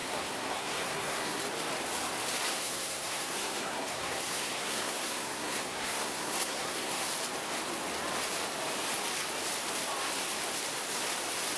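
Steady rush of wind and water from a moving river cruise boat, with wind buffeting the microphone and a faint low hum underneath.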